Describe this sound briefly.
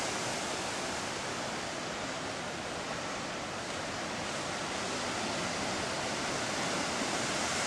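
Rough Pacific surf breaking around offshore rocks and washing in as foam.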